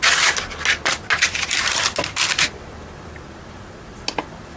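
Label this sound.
paper cases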